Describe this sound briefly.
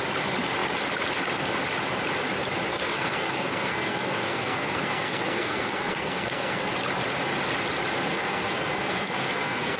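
Shallow rocky stream rushing and riffling over stones, a steady wash of running water.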